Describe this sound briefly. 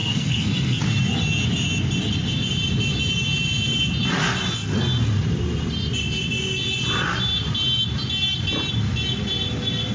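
A long column of motorcycles riding past one after another at low speed, their engines running steadily, each one's pitch rising and falling as it goes by.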